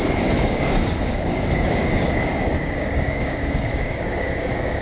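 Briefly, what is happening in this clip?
BMW R850R's boxer twin engine running steadily at road speed, under heavy wind rush over the tank-mounted microphone.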